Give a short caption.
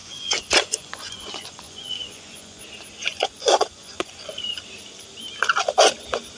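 Hands scooping and scraping wet mud and dirt out of a small hole.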